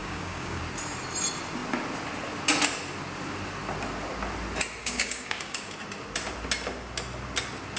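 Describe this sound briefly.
Small metal fittings clinking and clicking as steel clips and bolts are handled and tightened with an Allen key to fix a metal grating onto a drainage channel. The sharp knocks come irregularly.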